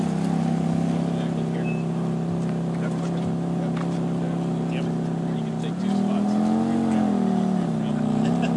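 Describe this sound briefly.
Ferrari F430 Spider's V8 running at low speed.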